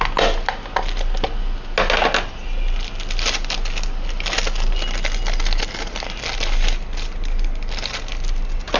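Clear plastic bag crinkling in irregular bursts as a plastic surface-finish sample card is pulled out of it, with a few sharp clicks at the start from a clear plastic case being handled.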